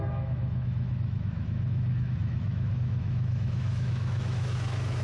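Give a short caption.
BNSF freight train diesel locomotives approaching and passing close.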